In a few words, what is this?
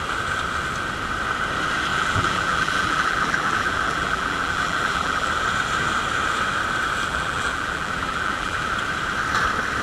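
sea waves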